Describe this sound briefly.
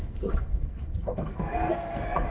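Wind buffeting the microphone and small waves lapping against a boat, with scattered light clicks and knocks.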